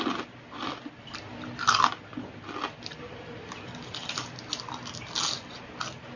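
A person biting and chewing crispy fried food, a run of separate crunches about half a second to a second apart, the loudest about one and a half seconds in.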